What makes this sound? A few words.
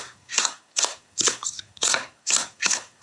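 tapping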